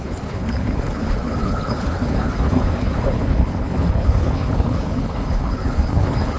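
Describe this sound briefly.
Wind rushing and buffeting over the microphone with tyre noise on asphalt while riding an e-bike, a steady low rumble that rises and falls in gusts. A few faint, short rising chirps come through now and then.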